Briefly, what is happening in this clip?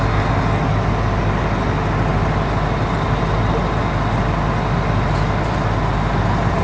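Fire engine's diesel engine running steadily close by, a constant low drone with no siren or horn.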